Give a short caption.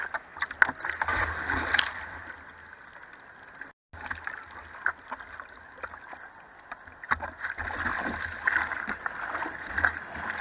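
Sea water sloshing and splashing against a surfboard, heard close up from a camera on the board, with several sudden sharper splashes.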